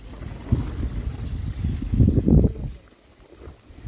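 Pond water sloshing and splashing, low and muffled, swelling to its loudest about two and a half seconds in and then dying away.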